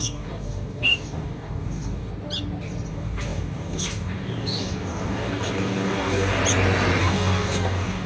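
Young sooty-headed bulbuls giving short, scattered chirps and squawks, over a steady low hum. A broad rushing noise swells and fades in the second half and is the loudest thing heard.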